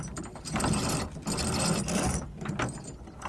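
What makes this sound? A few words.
rope and block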